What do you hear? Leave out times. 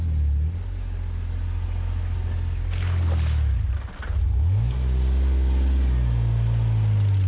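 Jeep engine running at crawling speed over trail ruts, its revs rising and falling several times as it is throttled through the washouts.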